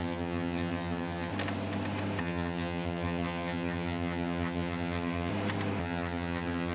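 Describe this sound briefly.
Jeep Cherokee XJ's engine running steadily as the lifted 4x4 crawls through deep mud.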